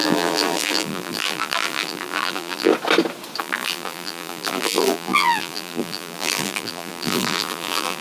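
Scattered clicks and knocks around a horse standing on cross-ties in a barn aisle, from shifting hooves and halter and tack hardware. A short falling squeak comes about five seconds in. A steady hum stops about a second in.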